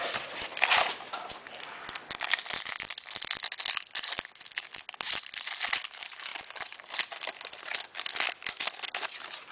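Foil wrapper of a 2003-04 Upper Deck Finite basketball card pack being torn open and crinkled by hand, a dense run of crackles.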